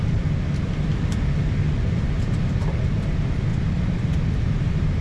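Steady low rumble and hiss of an Airbus A320 cockpit at the stand, with a few faint ticks.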